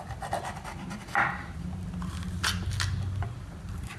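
Kitchen knife cutting through a yellow bell pepper on a wooden cutting board: faint crisp cuts and scraping, with one sharp click about a second in and two smaller clicks a little later.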